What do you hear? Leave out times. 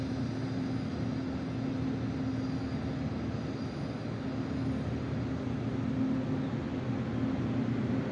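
Chu-Kuang express passenger train standing at a platform with a steady electrical hum.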